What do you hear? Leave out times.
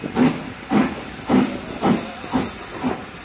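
LMS Hughes Crab 2-6-0 two-cylinder steam locomotive starting away under a steady hiss of steam.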